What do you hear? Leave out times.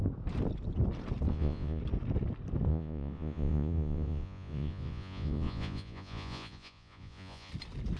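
Downhill mountain bike at speed: a steady rattle and crunch of tyres and frame over gravel and rock, with wind rushing over the microphone.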